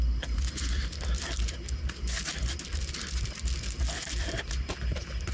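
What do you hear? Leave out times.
A plastic spreader scraping and squishing Bondo body filler as it is mixed on a plywood board, in quick, irregular scrapes and smacks over a steady low hum.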